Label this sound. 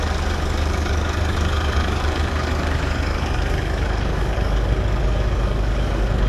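van engine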